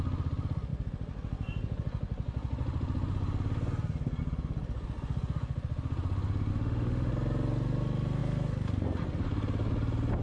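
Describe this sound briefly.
Royal Enfield motorcycle engine running as the bike rides slowly through traffic.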